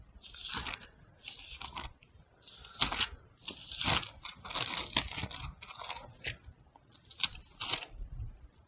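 Bible pages being turned: a run of irregular papery rustles and crinkles, with the busiest flurry about three and a half to four and a half seconds in.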